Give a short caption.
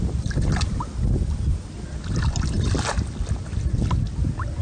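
Shallow muddy water splashing and sloshing as hands scoop up and pack down clods of mud and grass.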